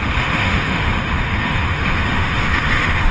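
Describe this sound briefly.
Steady low rumble of a fixed-gear track bike rolling round the velodrome.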